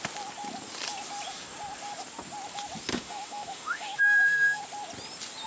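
A bird calls a steady series of low double notes, a little more than one a second, stopping about four and a half seconds in. A short, loud, steady whistle sounds about four seconds in, and there is a single sharp knock a second before it.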